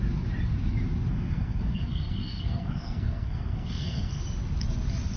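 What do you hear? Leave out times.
Outdoor ambience.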